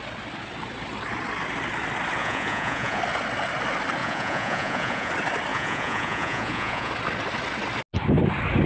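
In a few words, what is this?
stream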